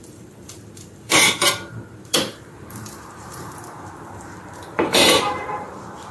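A metal spoon clinking against a china soup plate and a small stainless-steel pan: a few light clinks, then one louder clink near the end as the spoon is put down in the pan.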